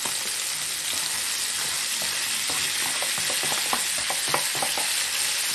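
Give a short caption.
Sausage pieces with freshly added chopped tomatoes and peppers frying in oil in a pan, a steady sizzling hiss, with scattered light knocks as they are stirred.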